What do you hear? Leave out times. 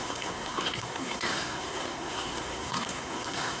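Pekingese puppies mouthing and gnawing at each other in play: soft wet smacking and small scattered clicks.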